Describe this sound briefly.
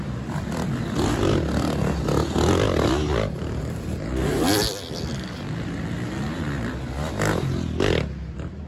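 Off-road dirt bike engines revving hard under load as they climb a steep dirt hill.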